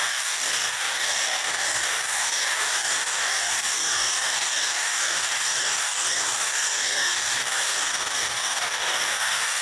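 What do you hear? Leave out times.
Pressure washer jet spraying water onto porcelain patio slabs: a loud, steady hiss that cuts in suddenly and runs on evenly, with a faint low hum of the machine underneath.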